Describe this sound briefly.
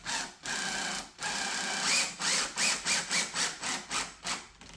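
Scattered light clicks and knocks of wires and an electrical box being handled.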